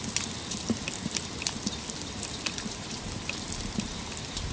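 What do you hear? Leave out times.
Steady rain falling, an even hiss thick with many sharp, close drop impacts.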